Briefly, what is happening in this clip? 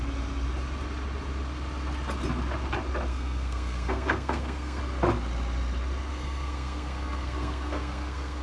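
Case hydraulic excavator's diesel engine running steadily, with scattered sharp knocks and clanks as its bucket digs into rocky soil and rubble.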